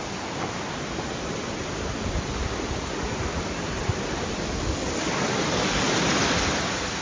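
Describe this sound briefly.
A woodland waterfall cascading over a rock slab.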